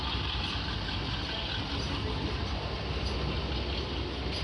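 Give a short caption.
Passenger train coaches rolling past: a steady rumble of wheels on the rails with faint scattered clicks.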